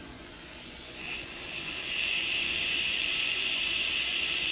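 Hot air rework station blowing: a steady airy hiss that dips briefly at the start, comes back about one and a half seconds in and then holds steady.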